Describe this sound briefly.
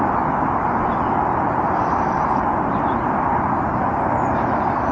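Steady outdoor background noise: an even rushing sound with no distinct events, heard from an open hilltop.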